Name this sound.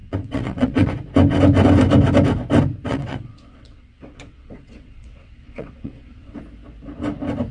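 drywall saw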